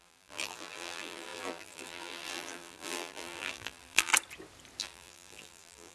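Wet, squishy crackling of wood glue being smeared and wiped along cedar strips. It starts about half a second in, with a few sharp clicks around the middle.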